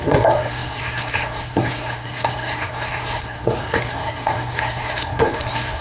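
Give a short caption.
Butter, garlic, brown sugar and honey sizzling in a small saucepan.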